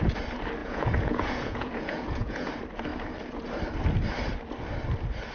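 Wind buffeting an action camera's microphone while a mountain bike rolls over rough, rocky trail, with irregular low thumps and rattles from the bike.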